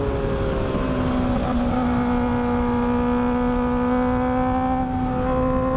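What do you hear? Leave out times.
Kawasaki ZX-4RR's 399 cc inline-four engine running at high revs under way, its pitch climbing and sagging with the throttle and stepping sharply at gear changes several times. A steady rush of wind and road noise runs underneath.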